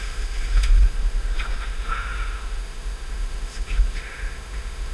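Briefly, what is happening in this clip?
Wind buffeting an outdoor microphone with a heavy low rumble, with a few brief faint clicks and splashes.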